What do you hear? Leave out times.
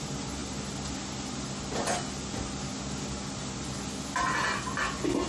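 Metal lid of a stainless steel cooking pot handled.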